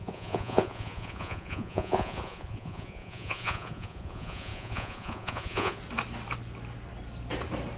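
Irregular light metallic clicks and clinks of steel nuts and a wrench being handled on the bolts of a sprung scooter seat's clamp bracket as the nuts are screwed back on.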